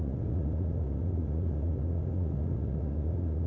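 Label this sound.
aircraft engine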